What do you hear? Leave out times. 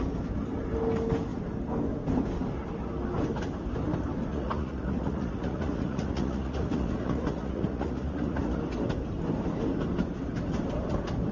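Metre-gauge train running along rough track, the carriage rumbling and rattling with the wheels clacking over rail joints.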